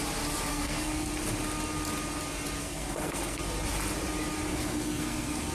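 Waste-paper baling machinery running: a steady hum from the baler line's conveyor and hydraulic drive, with a single sharp knock about two and a half seconds in.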